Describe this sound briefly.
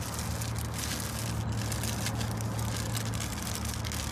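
Intermittent rustling and crinkling from handling, with a few light ticks, over a steady low hum.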